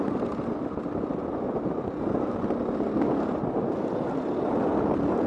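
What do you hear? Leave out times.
KTM 450 EXC single-cylinder four-stroke enduro engine running hard at speed.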